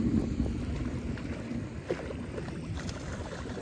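Wind rumbling on the microphone while a hooked fish is reeled in, with a few light ticks and the fish splashing at the surface in the shallows near the end.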